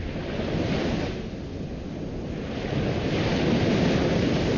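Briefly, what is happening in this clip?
Ocean waves breaking and washing back.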